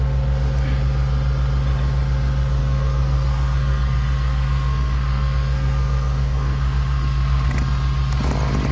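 Septic pump truck's engine and vacuum pump running steadily, sucking out the tank through the suction hose. Near the end come a few sharp clattering strokes as the starter cord of a two-stroke crust-buster auger is pulled.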